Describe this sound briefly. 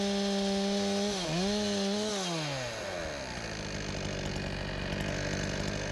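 Petrol chainsaw cutting wood.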